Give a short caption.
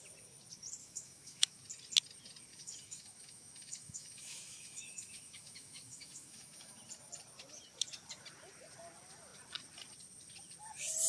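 Baby macaque crying: short whimpers that rise and fall in pitch.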